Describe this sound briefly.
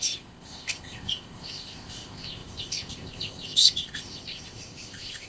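Lovebirds chirping.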